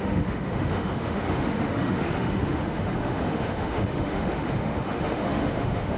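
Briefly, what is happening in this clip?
A steam-hauled train running along the line, its coach wheels clattering steadily over the rails, heard from an open carriage window.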